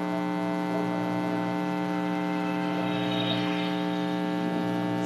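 Steady electrical hum, a stack of even unchanging tones, low and constant.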